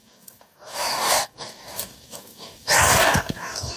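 A woman breathing hard during exercise: two breaths, a soft one about a second in and a louder one about three seconds in.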